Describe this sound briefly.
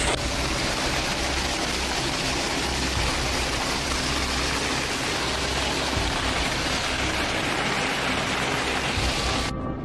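Heavy storm downpour with hail: a dense, steady clatter of hailstones and rain hitting the ground and surfaces.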